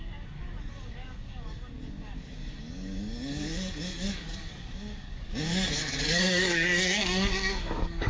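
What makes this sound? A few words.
dirt bike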